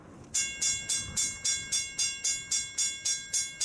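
Railroad grade-crossing bell starting about half a second in and ringing rapidly and steadily, about four strikes a second, each strike leaving a lingering metallic ring: the crossing warning triggered by an approaching train.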